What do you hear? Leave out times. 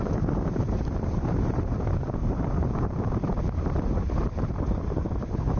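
Wind buffeting the microphone of a moving vehicle: a loud, steady rumbling rush.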